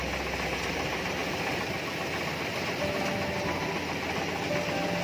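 Rice combine harvester running while cutting rice, a steady engine and machinery drone with the reel and cutter working, and a faint whine that comes and goes in the second half.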